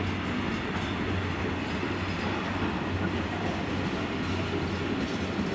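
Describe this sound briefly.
Freight train of covered wagons rolling past close by, its wheels clattering over rail joints.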